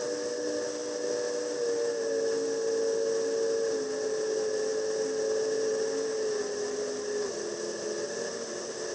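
Sting S3's Rotax 912 engine and propeller drone in flight, heard over rushing airflow. The pitch steps down several times as power is pulled back on the descent toward landing.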